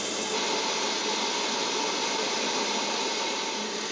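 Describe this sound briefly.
Steady hiss of escaping steam from a BR Standard Class 9F steam locomotive, with no exhaust beat.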